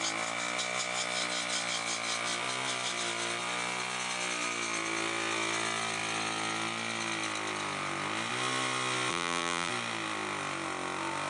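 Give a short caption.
Honda CT110 postie bike's small single-cylinder four-stroke engine revving hard through a long burnout on its knobby rear tyre. The revs sag and climb again a couple of times as the throttle is worked.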